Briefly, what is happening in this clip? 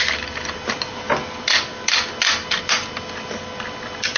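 Hard plastic parts of a Sixshot Transformers toy clicking and clacking as it is transformed by hand into wolf mode: irregular sharp clicks, singly and in quick clusters, as joints snap and parts knock together.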